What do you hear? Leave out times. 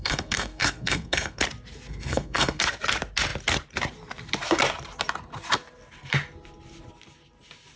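A deck of tarot cards being shuffled by hand.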